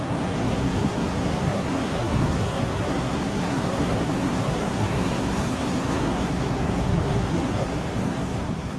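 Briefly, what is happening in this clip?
Pacific Ocean surf breaking over rocks and washing up a sandy cove.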